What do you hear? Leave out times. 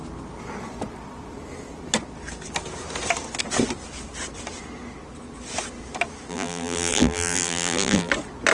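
Handling noises inside a car cabin: scattered sharp clicks and knocks against interior trim.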